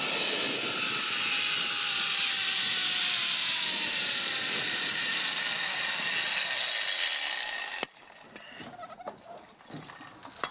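Zipline trolley pulleys running along the steel cable, with wind: a loud rushing hiss and a faint whine that falls slowly in pitch as the rider slows. About seven and a half seconds in, a sharp bang as the trolley reaches the brake at the landing platform, then scattered metal clicks and clanks of the trolley and carabiners.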